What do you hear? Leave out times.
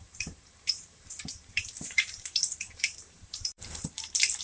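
Battered green chillies (mirchi bajji) deep-frying in hot oil in a kadai.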